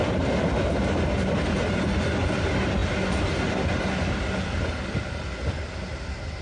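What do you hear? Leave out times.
Freight train of open-top wagons rolling past on the track with a steady rumble and rattle of wheels on rail.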